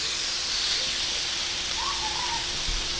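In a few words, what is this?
frying fish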